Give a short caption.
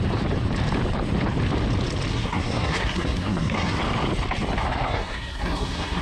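Wind buffeting the microphone as a mountain bike rides a downhill trail, over a continuous rumble of tyres on dirt with many short knocks and rattles from the bike over bumps.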